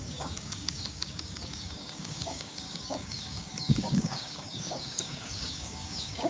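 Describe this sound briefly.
Many small birds chirping nonstop in a dense chorus of quick, high, downward chirps, with a few soft low knocks and two sharp clicks.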